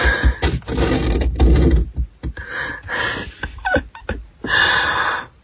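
A fingertip scratching at frost on the inside of a car's rear window: short rasping scrapes mixed with small clicks, with a longer scrape near the end.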